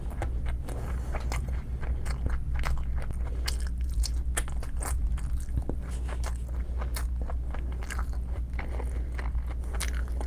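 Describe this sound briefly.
A person biting into and chewing chicken pieces eaten by hand, with many quick mouth clicks, over a steady low hum.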